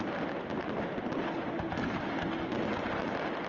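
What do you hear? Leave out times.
Fireworks display: a continuous, loud barrage of overlapping shell bursts and crackles with no break.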